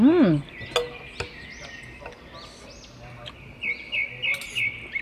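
Birds chirping and singing throughout, with a run of quick repeated notes from about three and a half seconds in. Near the start a person gives one short hum that rises and falls in pitch, the loudest sound here, and a spoon clicks against the dish a couple of times.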